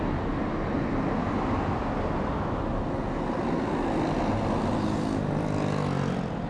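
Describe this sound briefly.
Road traffic: a steady wash of cars and tyres on a road.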